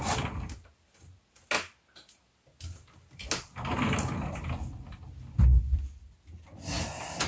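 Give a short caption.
Hands working on a room air conditioner's opened indoor unit.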